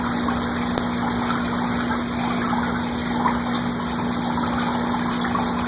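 Steady outdoor background noise with a faint low hum running under it, and a soft click about half a second in and another near the middle.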